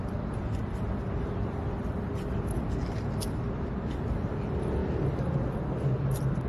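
Steady low rumbling outdoor background noise, with a few faint clicks.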